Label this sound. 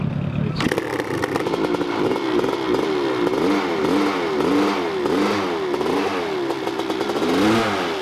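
motorcycle engine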